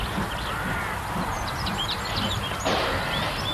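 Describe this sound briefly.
Small birds chirping over a low rumble of wind on the microphone.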